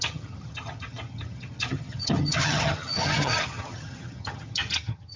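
A few sharp knocks and clicks, with about a second of scraping near the middle, from the loose wooden plinth board under a kitchen base cabinet being handled.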